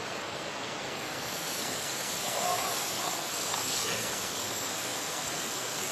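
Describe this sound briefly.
Steady rush of river rapids.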